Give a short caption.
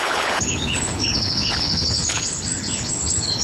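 Small birds chirping.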